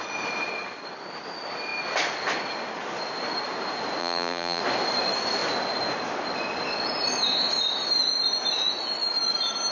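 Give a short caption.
MBTA Orange Line subway train pulling into a platform and slowing to a stop.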